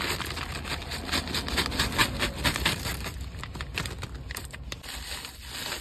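Crinkling of a plastic salad-topping packet as it is shaken out, with tortilla strips and pumpkin seeds spilling onto the salad. The crackling grows quieter toward the end.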